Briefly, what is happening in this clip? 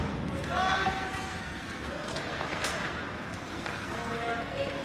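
Sounds of an ice hockey game in an arena: scattered shouts and calls from players and onlookers, with now and then a sharp knock of a stick, puck or body against the ice or boards.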